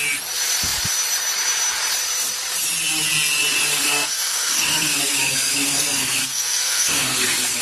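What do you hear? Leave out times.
Angle grinder with a cutting disc slicing through diamond-pattern checker-plate sheet metal: a loud high motor whine over the grating of the cut, with frequent brief dips as the disc is worked along the line.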